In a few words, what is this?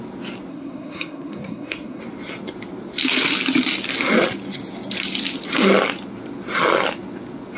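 chewing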